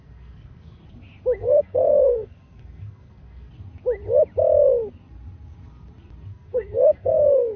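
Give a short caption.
Spotted dove (cu gáy) with a deep 'giọng thổ' voice cooing.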